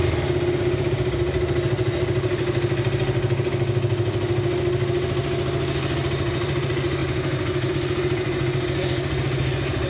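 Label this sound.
motorcycle engine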